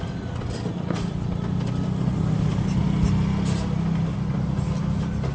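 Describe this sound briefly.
Wind and road noise while riding an e-bike, with a few light clicks.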